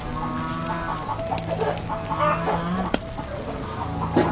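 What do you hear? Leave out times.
Chickens clucking, with a few light clicks.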